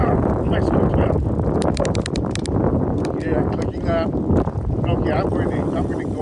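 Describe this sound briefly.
Wind buffeting the microphone of a phone on a moving bicycle, a dense, steady rush.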